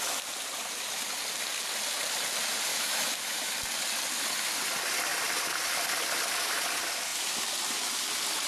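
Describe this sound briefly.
Small waterfall pouring down a rock face: a steady rush of falling, splashing water, with a few brief dips in level.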